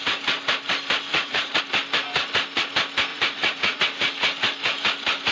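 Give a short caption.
Mechanical power hammer pounding a red-hot workpiece held in tongs.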